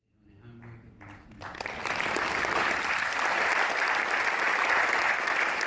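Audience applauding, building up about one and a half seconds in and then going on steadily.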